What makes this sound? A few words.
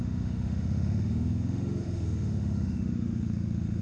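motorcycle engine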